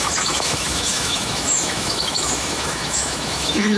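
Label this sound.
sheep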